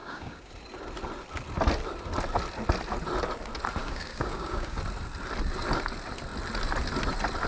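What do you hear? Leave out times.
Intense Tazer MX electric mountain bike descending a rough forest trail: tyres rolling and crunching over dirt and rock, with the bike rattling and knocking over bumps throughout.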